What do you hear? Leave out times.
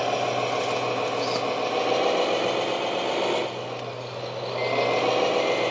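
Sound modules in radio-controlled scale trucks and construction machines playing simulated diesel engine sound through small speakers, revving up and down several times.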